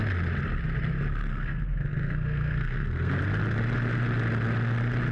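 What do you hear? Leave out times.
Small kids' ATV engine running under way, its pitch rising and falling repeatedly as the throttle is worked on and off.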